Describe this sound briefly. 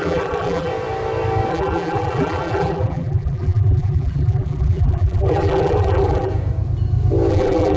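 Approaching diesel freight locomotive sounding its multi-tone air horn.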